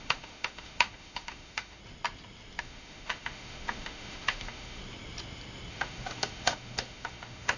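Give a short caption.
Wood screws being driven by hand with a screwdriver through an MDF base.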